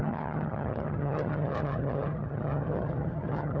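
Fighter jet flying past in afterburner: a loud, steady jet roar that cuts off suddenly near the end.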